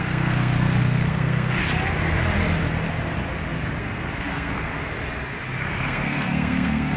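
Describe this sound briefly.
Road traffic passing close by: engines of motorcycles and cars swell and fade as three vehicles go past.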